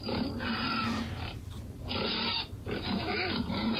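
Recording of a domestic pig grunting, in three bouts with short pauses between them.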